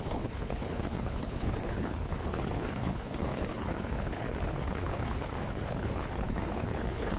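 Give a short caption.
Steady loud rush of a camera drone's propellers and motors, with wind over its onboard microphone and a thin high motor whine held at one pitch.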